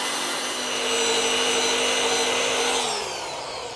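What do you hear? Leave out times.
Small electric car polisher with a foam pad running at steady speed as it polishes fresh clear coat.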